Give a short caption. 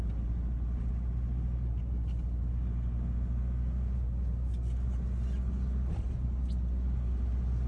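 Steady low rumble of engine and road noise inside a car's cabin while driving along a highway.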